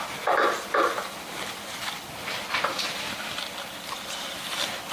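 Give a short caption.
Rustling of hydrangea heads and leafy stems being handled and pushed into a glass vase, with scattered light ticks. Two sharp knocks.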